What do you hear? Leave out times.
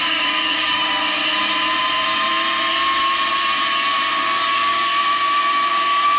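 Pneumatic belt sander grinding the factory rivets off an aluminum truck bedside, running with a steady high whine whose pitch creeps slightly upward.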